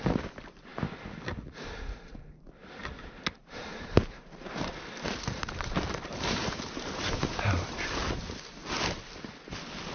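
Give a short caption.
Footsteps crunching through woodland undergrowth at an irregular pace.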